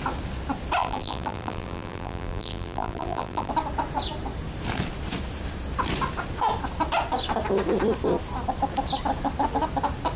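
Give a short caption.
A hen and young cockerels scuffling.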